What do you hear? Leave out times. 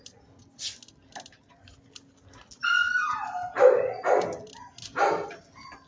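Dog barking over and over in runs of short barks.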